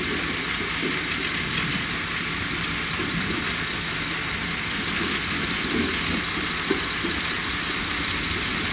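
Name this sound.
beet loader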